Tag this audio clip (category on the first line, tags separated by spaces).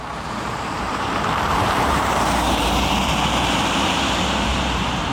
Soundscapes > Urban
traffic vehicle car